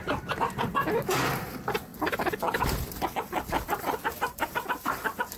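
Silkie chickens clucking, a quick, busy run of short clucks from several birds at once.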